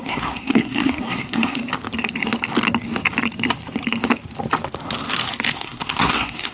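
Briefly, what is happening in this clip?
Close-miked biting and chewing of a chocolate shell-shaped macaron, thick with chocolate cream: a steady run of small crisp crunches from the shell and wet mouth clicks.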